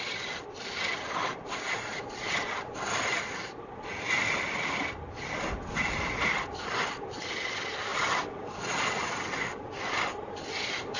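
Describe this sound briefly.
A turning tool cuts a spinning log on a wood lathe, throwing shavings: a continuous hissing scrape broken by many brief gaps.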